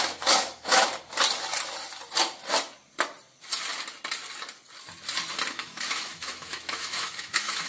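Fried idli pieces sliding and rattling around a metal plate as it is shaken to coat them in spice powder, in swishes about twice a second, then quieter scraping and rustling as a hand tosses them in the plate.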